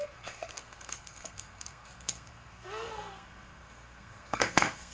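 Scissors snipping through a plastic drink-powder sachet, with crinkling packaging: a string of sharp clicks, densest and loudest about four and a half seconds in. A short rising-and-falling vocal sound comes about three seconds in.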